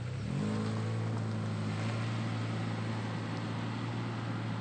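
Mitsubishi Delica D5's 2.4-litre engine pulling away. Its pitch rises a little about half a second in, then it runs steadily.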